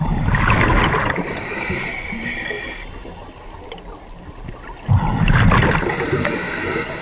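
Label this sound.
air bubbles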